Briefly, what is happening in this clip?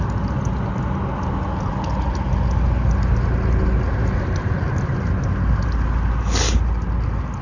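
Water trickling from the spout of a plastic water tank over hands rinsing a gutted goby, with small wet squishes as the fish is rubbed clean of its slime.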